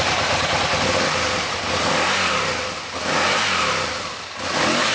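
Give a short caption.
Aprilia Tuono 1000's 998 cc V-twin engine running steadily at idle.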